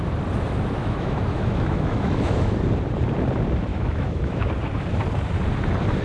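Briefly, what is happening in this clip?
Airflow in paragliding flight buffeting a GoPro HERO5 Black's microphone: a steady rush of wind noise, heaviest in the low end.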